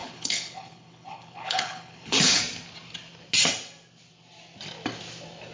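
Pressure cooker lid being fitted and twisted shut on the pot: metal clicks and scrapes, with two louder scraping clunks about two and a half and three and a half seconds in.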